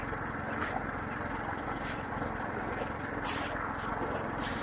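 A small engine running steadily, with two brief sharp ticks, one about a second in and a louder one midway.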